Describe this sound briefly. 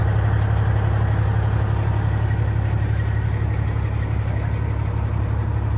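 Diesel semi-truck engine idling steadily: a loud, even low rumble.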